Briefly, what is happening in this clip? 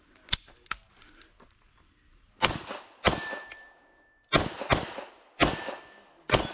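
Glock 17 9mm pistol firing strings of shots at an irregular pace, with steel targets ringing on hits.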